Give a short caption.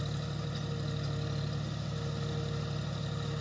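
Diesel tractor engine running steadily, heard from the driver's seat.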